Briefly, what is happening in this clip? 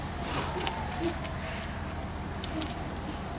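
Antarctic fur seals calling with low, wavering cries.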